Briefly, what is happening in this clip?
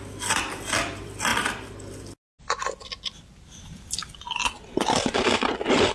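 Close-up crunching and chewing of porous carbonated ice, the bites coming in quick clusters of crisp crackles.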